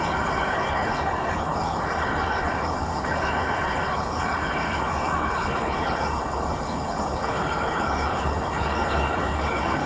金獅步道, 新竹縣湖口鄉 - traffic sound
Near high-speed railroads, traffic sound, birds sound, Suona
Zoom H2n MS+XY
Hsinchu County, Taiwan, 12 August 2017